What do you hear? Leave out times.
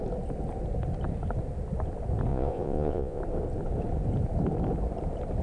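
Steady, muffled rushing and gurgling of river water, picked up by a camera held at and under the surface of a clear stream.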